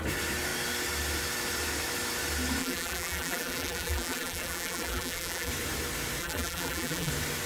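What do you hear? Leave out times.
Brastemp 14 kg top-load washing machine filling with water.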